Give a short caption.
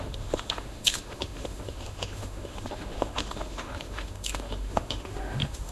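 Close-up eating sounds of a person chewing and slurping noodles, with many small wet mouth clicks.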